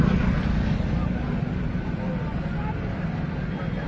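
Steady low rumble of outdoor noise, loudest in the first second, with faint voices of a gathered crowd in the background.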